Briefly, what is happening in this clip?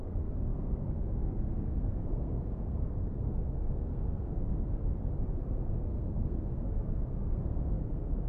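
Steady brown noise: an even, deep hiss with most of its energy in the low end, fading off toward the highs, unchanging throughout.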